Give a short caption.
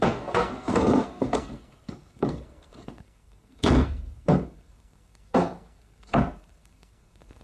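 Wooden ladder knocking and thudding as it is picked up, carried and stood against a wall: a run of hollow thunks, first in quick clusters.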